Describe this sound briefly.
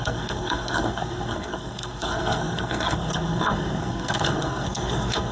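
Scattered small clicks and ticks of pliers and wire leads knocking against a metal TV chassis as the wiring is worked by hand.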